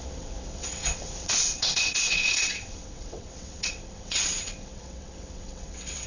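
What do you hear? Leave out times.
A small metal lid clattering on a hard surface as a cat bats at it.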